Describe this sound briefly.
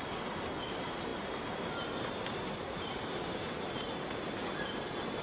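Rainforest cicadas singing: a steady, high-pitched drone that runs on without a break.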